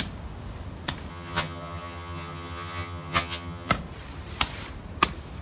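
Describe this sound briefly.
About eight sharp snaps at irregular gaps, from hands working among garden plants, some coming in quick pairs.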